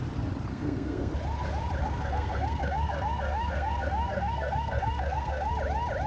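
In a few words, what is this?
siren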